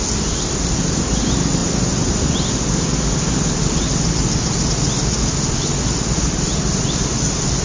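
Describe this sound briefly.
Steady, even rush of a waterfall.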